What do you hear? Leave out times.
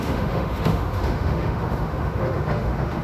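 Steady low outdoor background noise.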